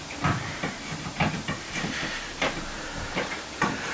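Four soft clicks or taps, about one a second, over quiet room tone.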